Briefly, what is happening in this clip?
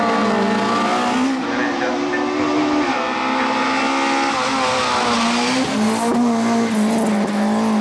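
Škoda Felicia Kit Car race engine revving hard, its pitch repeatedly rising and falling as it accelerates and lifts through hairpins.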